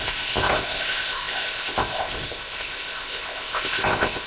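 Oyster mushrooms sizzling steadily in melted butter in a frying pan, with a wooden spatula stirring them and knocking or scraping against the pan a few times, most sharply about three and a half seconds in.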